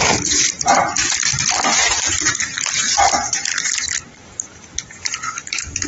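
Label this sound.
crunching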